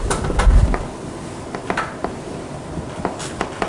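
Writing on a board: a dozen or so light, irregular taps and clicks, with a dull low thump about half a second in.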